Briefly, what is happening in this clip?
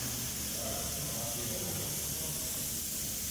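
A steady hiss, with faint voices in the background.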